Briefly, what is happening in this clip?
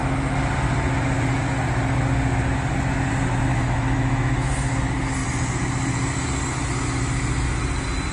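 Caltrain F40PH diesel-electric locomotive running with a steady low drone as it moves along the station platform.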